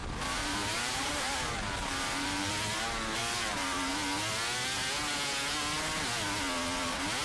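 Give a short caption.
Autocross buggy's 250 hp snowmobile engine at race pace, heard from onboard. The revs climb and fall again and again as the buggy accelerates and lifts off.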